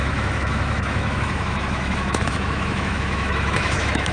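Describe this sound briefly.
Cummins L10 inline-six diesel engine idling steadily, heard from inside the truck cab.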